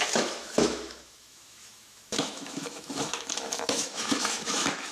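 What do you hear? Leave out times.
A LEGO set's cardboard box being opened and its sealed plastic bags of bricks handled.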